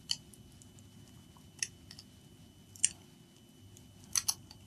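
A handful of faint, short clicks and light plastic taps from handling a laptop's LCD panel and its cable, two close together about four seconds in, over a low room hum.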